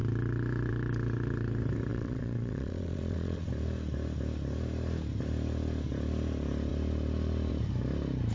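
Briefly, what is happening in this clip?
ATV (four-wheeler) engine running as it is ridden, its pitch rising and falling with the throttle.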